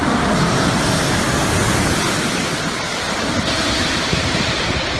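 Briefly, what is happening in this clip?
Airbus A380 with Rolls-Royce Trent 900 engines passing low overhead on final approach. A high engine whine falls in pitch as it goes over, under a broad jet roar that is loudest mid-pass.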